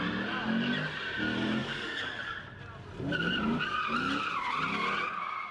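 Car spinning donuts: the tyres screech continuously as the engine revs up in short repeated pulses. The screech and revving ease off briefly about two and a half seconds in, then come back.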